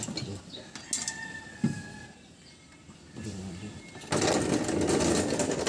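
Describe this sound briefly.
A few sharp metallic clicks of hand tools on the car's suspension parts.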